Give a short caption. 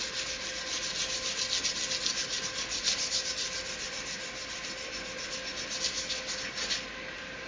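Paper towel rubbing against a glass jar in quick, repeated wiping strokes.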